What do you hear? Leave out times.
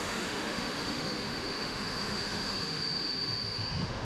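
Intercity passenger train hauled by an EP08 electric locomotive running past.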